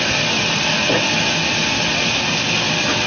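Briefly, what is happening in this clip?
Vertical band saw running while ripping a large timber log lengthwise: a loud, steady, hissing saw noise that holds unbroken throughout.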